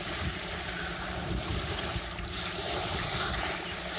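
Small waves washing onto a sandy shore, with wind buffeting the microphone; the wash swells louder near the end.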